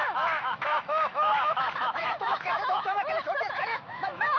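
Several people laughing and shrieking together playfully, many voices overlapping.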